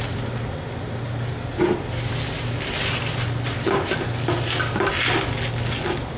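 Plastic wrap crinkling and rustling as it is lifted and handled over pie dough, with a few short taps and clicks against the foil-lined pan.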